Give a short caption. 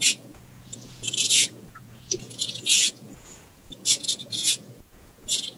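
Lemon peel being zested on a microplane grater.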